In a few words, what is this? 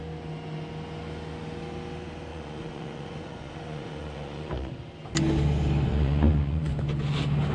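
skid steer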